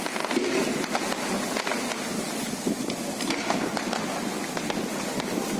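Fireworks fountains spraying sparks, giving a steady hiss and crackle of many small rapid pops without any single big bang.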